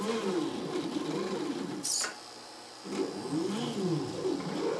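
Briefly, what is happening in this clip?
Stepper motors of a 3D-printed robot arm whining in rising and falling sweeps as the joints speed up and slow down.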